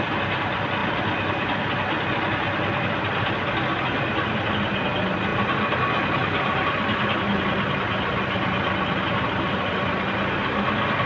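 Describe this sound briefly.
Diesel engine of a truck-mounted crane running steadily as it powers the crane's hydraulics.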